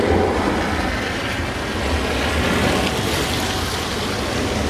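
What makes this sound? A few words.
rumble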